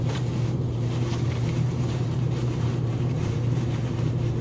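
Thin plastic produce bag crinkling and rustling as red potatoes are taken out of it by hand, over a steady low hum.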